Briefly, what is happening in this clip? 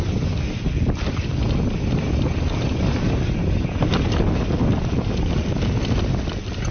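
Mountain bike riding fast over a dirt forest trail: a steady rumble of wind on the microphone and tyres on the ground, with scattered clicks and rattles from the bike.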